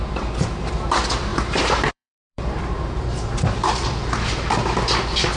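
Tennis ball being struck by rackets and bouncing on an indoor hard court: several sharp pops, a second or so apart, echoing in a large hall. The sound cuts out for a moment about one and a half seconds in.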